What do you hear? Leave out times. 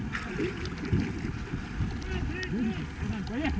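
Water sloshing close to a microphone held at the waterline, with several men's voices calling faintly in the background, no words clear.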